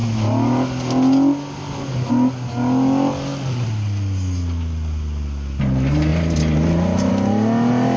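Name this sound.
jeep engine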